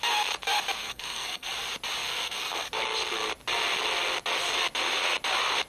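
FM static hissing from a Tecsun portable radio's speaker as it is tuned down the band in small steps, the sound dropping out briefly at each step, about twice a second.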